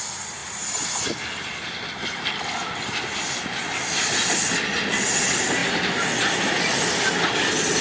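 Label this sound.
freight train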